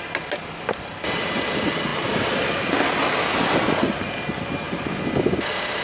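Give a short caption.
Small plastic bottles of liquid being crushed under a car tyre.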